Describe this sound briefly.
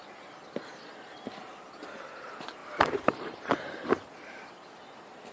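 Footsteps and scattered knocks of someone moving about on gravel.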